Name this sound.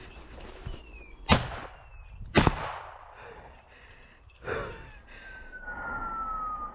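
shotgun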